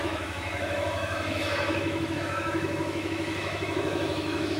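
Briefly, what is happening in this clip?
A steady low hum with a continuous droning rumble over it, without breaks or sharp knocks.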